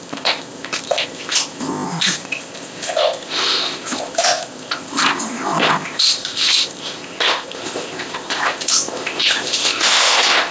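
Close-miked chewing of sticky glazed fried chicken: wet mouth sounds with frequent small smacks and clicks, and a few short hums. Near the end a short, loud rustle.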